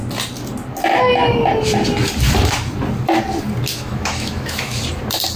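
Light plastic clatter and knocks of small toys hanging on tape strands being tugged and bumped against a plastic playpen rail, with a short baby vocal sound about a second in.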